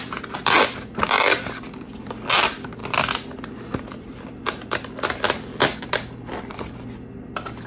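Plastic instant-noodle packaging being opened and handled, rustling and crinkling in several short bursts through the first half, then lighter clicks and taps.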